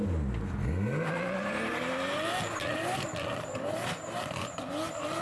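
Modified car's engine revving hard: a deep burst of revs first, then the note climbing and falling again and again, about twice a second, as the car accelerates away.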